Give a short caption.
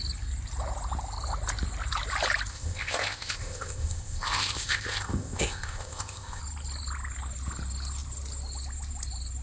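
Hands sloshing and groping through shallow muddy water and soft mud, with irregular small splashes.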